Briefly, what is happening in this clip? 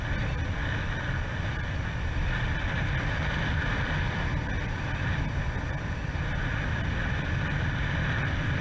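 Steady wind rush on the microphone of a camera carried on a moving bicycle, with a low, even road rumble underneath.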